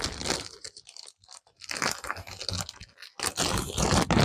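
Plastic bag of mini marshmallows crinkling and rustling in the hands as it is opened, in uneven spells that grow louder near the end.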